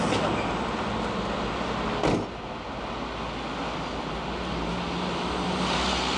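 A van's cab door slammed shut once about two seconds in, over steady vehicle and street noise.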